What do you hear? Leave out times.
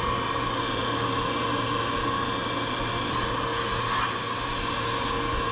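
Holzher Pro-Master 7125 five-axis CNC machining centre running.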